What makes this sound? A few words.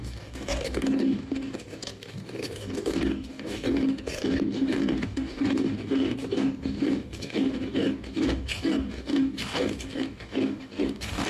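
ice chewing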